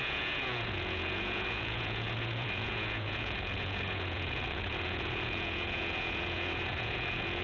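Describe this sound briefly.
Sport quad's engine running hard and revving up and down, the pitch rising and falling, heard from a camera mounted on the machine as it rides through loose sand.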